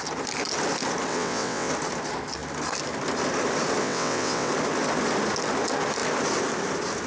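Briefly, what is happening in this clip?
Aerosol spray paint can fitted with a needle cap, hissing as thin lines are sprayed.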